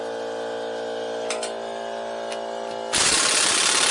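Kobalt 1,000 ft-lb air impact wrench hammering on a lug nut for under two seconds, starting about three seconds in, loosening the wheel. Under it runs a steady mechanical hum with a couple of faint clicks.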